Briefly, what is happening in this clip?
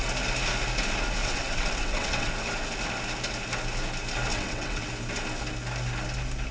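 Victory Sweepers E600 battery-powered tow-behind sweeper running: a steady motor hum under the hiss and scrape of its spinning brush sweeping leaf debris off asphalt.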